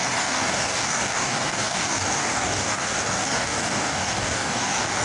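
Steady rain mixed with the rush of fast-flowing muddy floodwater.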